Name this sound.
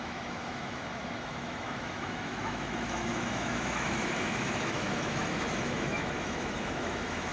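truck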